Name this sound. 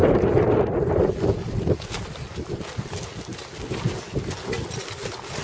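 wind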